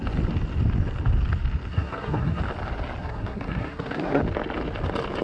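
Wind buffeting the microphone of a handlebar-mounted camera over the rumble of mountain-bike tyres on a snow-dusted, frozen dirt track, with frequent small rattles and knocks from the bike over bumps.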